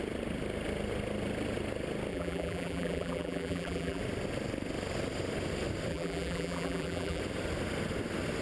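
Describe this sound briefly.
Air-ambulance helicopter running on the ground with its main rotor turning: a steady turbine and rotor noise with a faint high whine on top.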